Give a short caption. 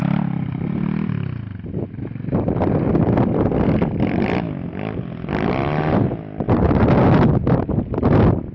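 Kayo 140cc pit bike's single-cylinder four-stroke engine being ridden around, its pitch climbing and dropping again and again as the throttle is opened and closed.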